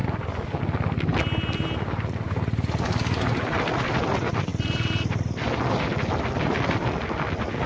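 Small vehicle engine running steadily during a ride, with some wind noise on the microphone. Two brief high beeps sound about one and a half seconds in and again about five seconds in.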